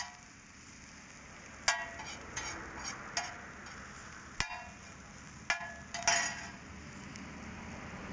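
Metal spatula scraping and striking a large flat iron griddle (tawa) as food fries on it, with seven or so sharp ringing clinks over a steady sizzle.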